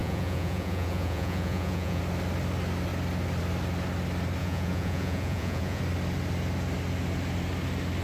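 Light single-engine propeller airplane's engine and propeller droning steadily in cruise flight, heard from inside the cabin. It is a loud, unchanging low hum with a haze of noise over it.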